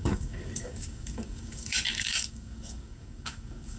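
Handling of a shrink-wrapped soap bar: a light knock just after the start, then a short plastic rustle about two seconds in as the wrapped bar is picked up.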